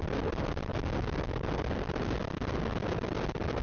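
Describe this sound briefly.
Motor scooter riding steadily along the road: a constant loud engine drone mixed with wind and road noise, with no break or change.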